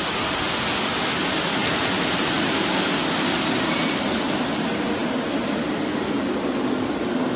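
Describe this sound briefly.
Steady rushing of falling water from the ride's rainforest water effect.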